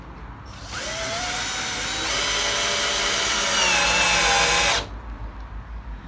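Cordless electric drill driving a self-drilling screw through a wooden batten into the van's metal floor. The motor whines for about four seconds, getting louder in steps, drops in pitch near the end, then cuts off suddenly.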